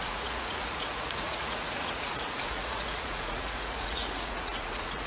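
A thin metal rod stirring melted asphaltum, wax and rosin in a small stainless steel pot: faint, irregular light ticks and scrapes over a steady hiss.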